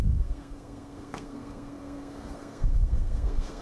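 Two low rumbles of handling noise on the microphone, one at the start and one about three seconds in, over a steady low hum.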